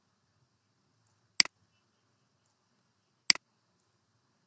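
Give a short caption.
Computer mouse button clicking: about a dozen sharp single clicks at irregular intervals.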